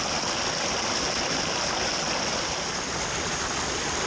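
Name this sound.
weir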